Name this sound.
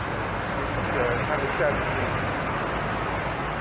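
traffic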